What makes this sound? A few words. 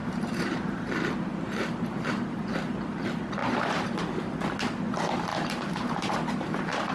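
chewing chips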